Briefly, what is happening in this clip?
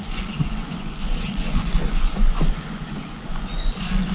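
Water lapping around a small kayak, with a few sharp knocks on the hull. In the background, a high insect buzz from Brood X periodical cicadas swells and fades.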